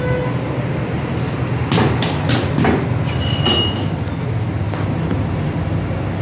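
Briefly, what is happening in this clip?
Steady low mechanical rumble.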